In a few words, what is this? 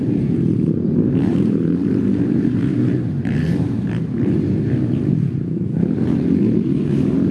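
dirt bike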